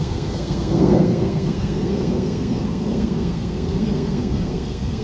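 Wind rumbling and buffeting on the action camera's microphone, a continuous low noise that swells briefly about a second in.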